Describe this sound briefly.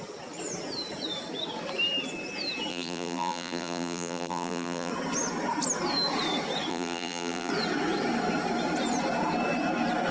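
Wild birds calling repeatedly with short high chirps and whistles over steady outdoor background noise.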